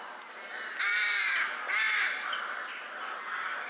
Lubomirski Palace, Przemyśl, Poland - (108) Birds in the park around Lubomirski Palace
Binaural recording of evening birds gathering in Lubomirski's Palace gardens.
Recorded with Soundman OKM + Sony D100